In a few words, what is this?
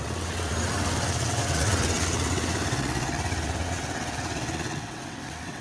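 truck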